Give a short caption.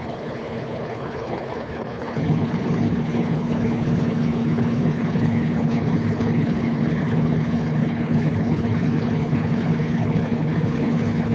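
Kohler generator set's Mitsubishi diesel engine running steadily.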